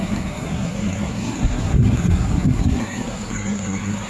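Steady low hum of room noise with a faint hiss, broken by a few soft, low thumps around the middle.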